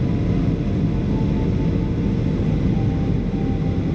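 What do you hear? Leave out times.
Steady low cabin rumble of a Boeing 737-800 in flight, from its CFM56-7B jet engines and the airflow, heard from a window seat beside the wing.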